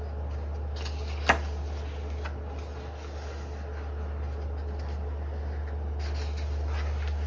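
Pages of a softcover photobook turned by hand: paper rustling and sliding, with one sharp tap about one and a half seconds in. A steady low hum sits underneath.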